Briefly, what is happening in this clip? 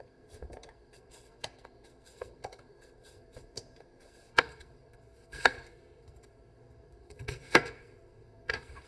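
Vegetables being cut by hand: a kitchen knife knocking on a bamboo cutting board in irregular sharp strokes as a cabbage is cut.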